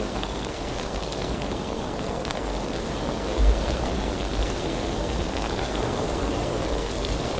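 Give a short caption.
Fine, dry snow falling on tent and tarp fabric: a faint steady hiss with scattered light ticks.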